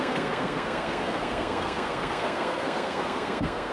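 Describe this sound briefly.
Rushing water of river rapids around a paddled kayak.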